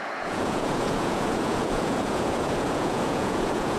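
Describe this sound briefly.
Shallow river current rushing steadily over riffles. Its level and tone shift a few times.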